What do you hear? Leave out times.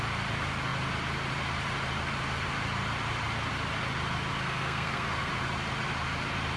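Cat P3000 propane forklift running steadily while its mast is lowered, a constant low engine hum.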